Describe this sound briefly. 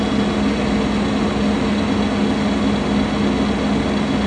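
Mecca Turn 460x1000 lathe running with its carriage travelling on power feed at the minimum feed rate: a steady mechanical hum with a strong low tone that does not change.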